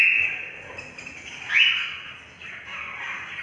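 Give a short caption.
Pet parrots calling in an aviary.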